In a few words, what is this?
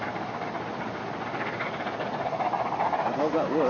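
steam train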